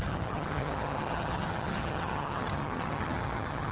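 Honda Grom's small single-cylinder engine idling through its new aftermarket exhaust, a steady low note that grows a little quieter over the few seconds, with a few faint clicks.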